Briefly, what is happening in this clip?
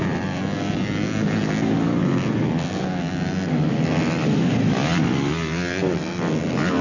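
Several small-capacity dirt bike engines racing, revving up and down with overlapping rising and falling pitch as the bikes pass.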